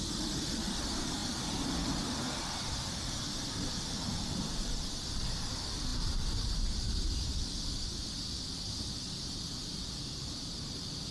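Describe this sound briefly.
Steady, high-pitched drone of a summer insect chorus, unbroken throughout.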